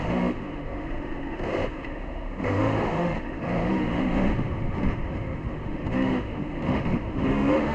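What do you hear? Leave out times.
Dirt bike engine heard from on the bike, revving up and easing off again and again, its pitch rising and falling as the rider works the throttle.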